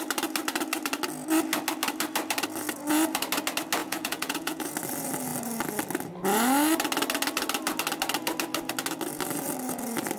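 A car engine being revved hard at a car meet: rapid, loud exhaust pulsing, with the engine's pitch climbing sharply in a quick rev about six seconds in and louder bursts at other points.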